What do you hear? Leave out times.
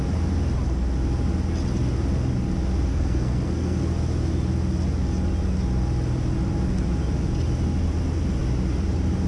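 Sportfishing boat's engine running steadily underway, a loud constant drone with a thin steady whine above it, over the rush of the wake.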